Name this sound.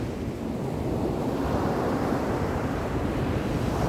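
surf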